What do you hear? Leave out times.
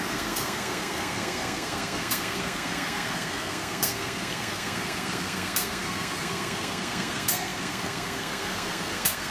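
Wood veneer printing line running: a steady machine hum and whir from the rollers and drives.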